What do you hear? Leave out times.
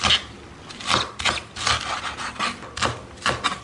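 A kitchen knife chopping green onion and shiitake mushrooms on a wooden cutting board: quick runs of sharp knocks with short pauses between them.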